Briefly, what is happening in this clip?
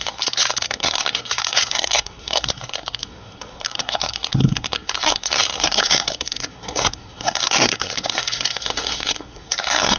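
Cardboard and plastic wrapper of a 2021 Donruss football card hanger box being torn open and crinkled, in irregular bursts of tearing and crackling with a few sharper snaps.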